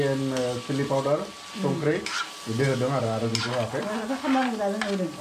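Metal spatula stirring and scraping chicken curry around a stainless steel pan, in pitched scraping strokes with short pauses between them, while the food sizzles.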